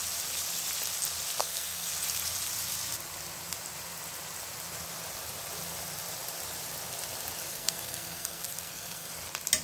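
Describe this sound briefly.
Sliced onions and green chillies sizzling in plenty of hot oil in a karahi as they are fried down toward brown, stirred with a spatula.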